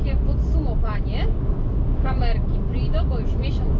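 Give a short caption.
A woman talking over the steady low rumble of a truck's engine and tyres heard inside the cab while driving.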